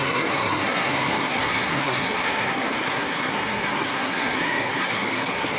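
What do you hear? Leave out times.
City road traffic at night: cars driving past on a wide street, a steady rush of tyre and engine noise.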